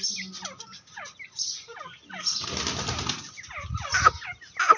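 A francolin (teetar) hen giving a run of short, soft, falling chirps, with a brief rustling, flapping burst about two and a half seconds in.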